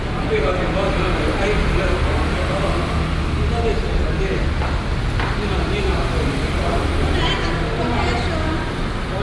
大進市場, Nantun Dist., Taichung City - In the Market
In the Market, Dog sounds
Taichung City, Taiwan, 22 March 2017, 11:47